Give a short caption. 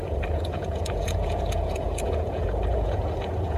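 Beaver chewing on a leafy twig in the water.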